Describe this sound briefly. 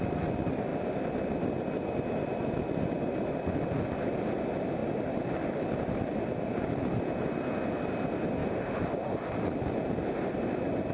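In-flight sound from a Skyhunter RC plane's electric pusher motor and propeller, heard from the camera on board, with heavy wind rush.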